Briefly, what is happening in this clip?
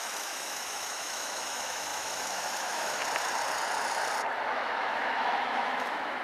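Street traffic noise.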